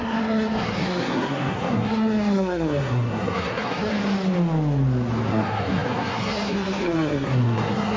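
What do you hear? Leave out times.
Pilatus PC-9/A single-engine turboprop trainers flying overhead.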